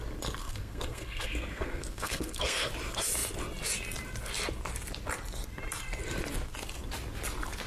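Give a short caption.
Mouth sounds of eating a bamboo-leaf-wrapped zongzi: sharp clicks and wet smacks as sticky rice is bitten and chewed, with crackles of the leaf wrapper.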